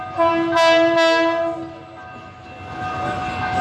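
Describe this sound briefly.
Train horn sounding repeated long, steady blasts as the train approaches.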